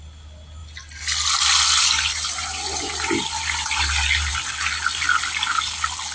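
A whole tilapia going into hot cooking oil in a frying pan: a sudden loud sizzle about a second in, easing to a steady sizzle with many small pops as it fries.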